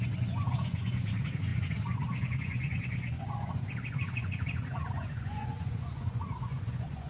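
Background birds chirping, with short calls about once a second and quick trills, over a steady low rumble.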